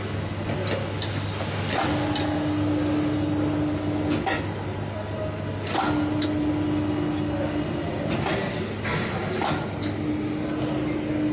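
Rotary indexing table of an 8-station index-type brazing machine cycling: a sharp clack, then a steady low drive tone for about two seconds, ending in another clack, three times over. A steady machine hum runs underneath.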